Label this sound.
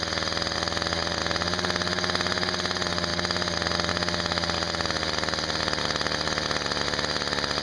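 two-stroke engine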